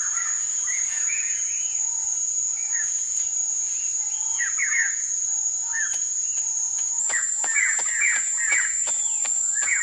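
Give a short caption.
Forest ambience.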